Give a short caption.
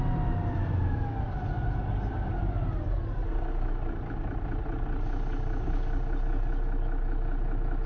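Mercedes-Benz Citaro Facelift city bus heard from on board: its diesel engine and automatic gearbox pulling away and accelerating.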